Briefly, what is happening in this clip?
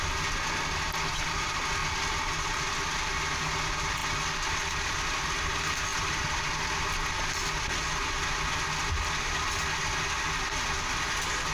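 A steady background hiss with a few faint clicks while a man chews a spoonful of food.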